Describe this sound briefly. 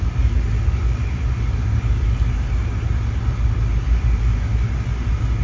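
A steady low rumble with no distinct clicks or other events.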